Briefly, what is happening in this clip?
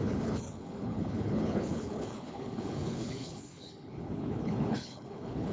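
Lead diesel locomotive's air horn, a GE ES44AC, sounding several blasts for the grade crossing.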